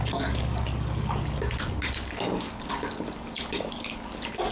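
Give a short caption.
Metal forks clicking and scraping on ceramic plates while noodles are slurped up in quick, wet, hissy sucks.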